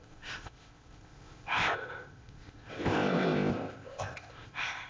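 An elderly woman's sniffs and breathy sighs during a grieving pause: a few short breathy sounds, with a longer, louder exhale about three seconds in.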